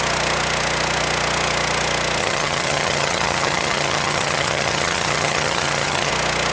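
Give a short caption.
Petrol pressure washer's Loncin G420 single-cylinder engine running steadily under load, with the dense hiss of 200-bar water spinning under an 18-inch Whirlaway rotary surface cleaner as it scrubs the court.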